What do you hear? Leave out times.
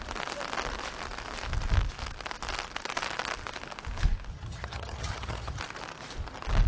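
Steady rain falling on wet ground, a fine hiss full of small drop ticks that swells and eases.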